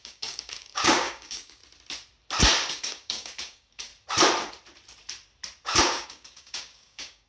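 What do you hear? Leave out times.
AK47 airsoft electric gun (AEG) firing, sharp snapping shots, some singly and some in quick runs at irregular intervals, each trailing off briefly.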